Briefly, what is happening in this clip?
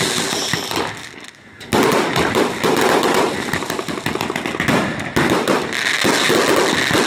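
Evil Genius and Ball Buster consumer firework cakes firing their finale: rapid shots launching and bursting with dense crackling and popping.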